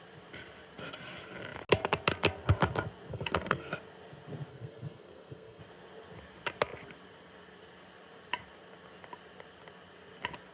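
Handling noise: a quick run of sharp clicks and knocks from about one to four seconds in, then a few single clicks spaced out, as hands work on equipment close to the microphone.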